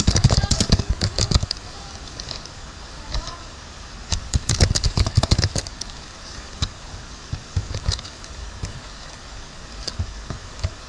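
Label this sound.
computer keyboard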